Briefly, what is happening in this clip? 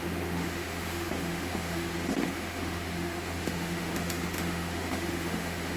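Small clicks and taps of a screwdriver on the terminal screws and plastic body of a three-pole miniature circuit breaker.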